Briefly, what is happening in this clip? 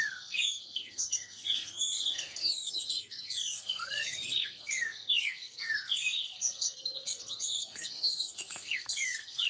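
Green-winged saltators (trinca-ferro) singing in competition: a fast, jumbled stream of short sweeping whistled notes, overlapping almost without pause.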